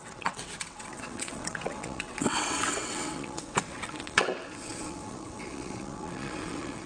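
A screwdriver and the hard plastic housing of a Ryobi 40V lithium-ion battery pack being worked as the pack is unscrewed and taken apart: irregular clicks and knocks, with a short scraping rattle about two seconds in.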